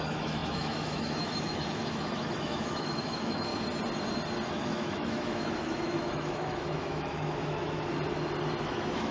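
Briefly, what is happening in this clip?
Steady rumble and hum of a Trenhotel sleeper train, heard from inside the passage between its cars.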